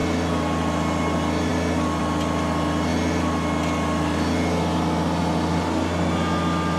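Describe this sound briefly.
Kubota BX subcompact tractor's three-cylinder diesel engine running steadily at a constant speed, its pitch unchanging, while working to lift a heavy log.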